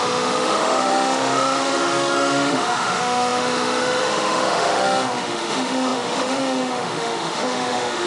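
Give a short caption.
A touring race car's engine revving hard through the gears.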